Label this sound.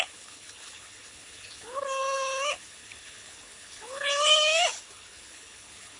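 lory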